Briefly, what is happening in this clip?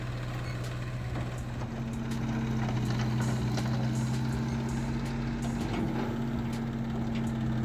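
Diesel engines of an Eicher tractor and an L&T-Case 770 backhoe loader running steadily.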